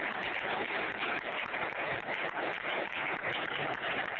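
An audience applauding: many hands clapping in a dense, steady stream.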